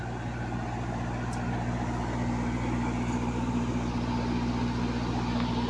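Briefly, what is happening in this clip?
Large diesel engine idling steadily with a low, even hum.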